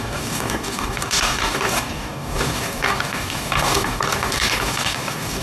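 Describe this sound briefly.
Large, densely pre-creased sheet of origami paper rustling and crinkling under the hands as it is folded and pressed flat, in faint, irregular crackles.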